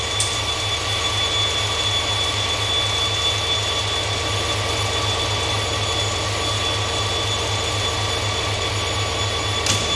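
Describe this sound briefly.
Diesel locomotive engine running steadily at a standstill.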